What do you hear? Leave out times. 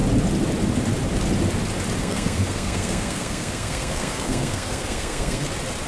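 Steady rain falling and splashing on a wet surface. It is a continuous hiss with a heavier low-pitched patter that swells slightly now and then.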